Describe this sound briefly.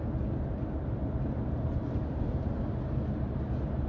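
Steady low road and engine rumble of a car cruising on a highway, heard from inside the cabin.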